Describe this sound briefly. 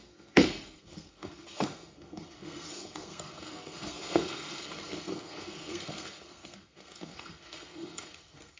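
A cardboard shipping box being opened.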